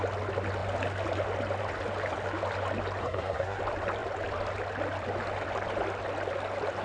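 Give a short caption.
Creek water running steadily through an aluminium gold-prospecting sluice box in a shallow stream.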